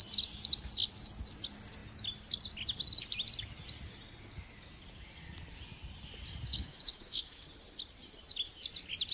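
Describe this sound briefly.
Small birds chirping in quick twittering runs.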